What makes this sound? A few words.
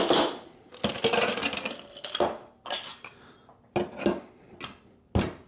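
cocktail shaker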